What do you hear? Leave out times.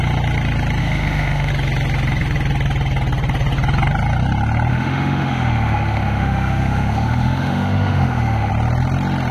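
Swaraj 735 FE tractor's three-cylinder diesel engine running under load as the tractor pulls through deep mud on iron cage wheels.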